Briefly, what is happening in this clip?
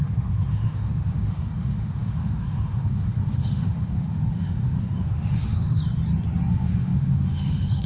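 Birds chirping in short, repeated calls over a steady low rumble of outdoor background noise.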